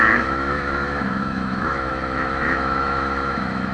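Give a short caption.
Honda CRF dirt bike's four-stroke engine running steadily while riding, its pitch swinging up and down as the throttle is worked. There are four brief, much louder bursts.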